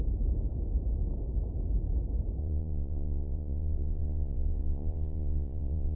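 Steady, low underwater rumble of reef water picked up by the camera, with a faint high whine over the last few seconds.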